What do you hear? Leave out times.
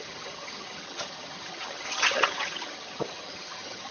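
Shallow stream trickling steadily over rocks, with sharp knocks of wet stones being set against one another and a few short splashes as hands and feet move in the water.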